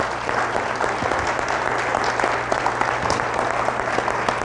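Congregation applauding, many hands clapping together. It starts suddenly and keeps up at a steady level.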